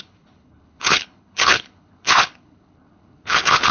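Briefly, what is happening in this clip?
A small handheld object handled close to the microphone: a faint rustle.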